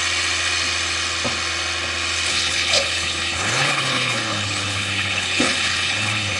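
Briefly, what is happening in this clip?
Komatsu WA350 wheel loader's diesel engine revving up and down several times as it drives and raises its loaded bucket.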